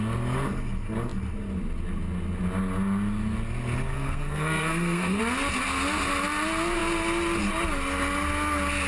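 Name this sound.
race car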